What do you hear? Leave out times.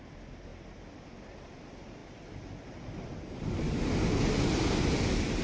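Sea waves crashing against a seawall of concrete armour blocks.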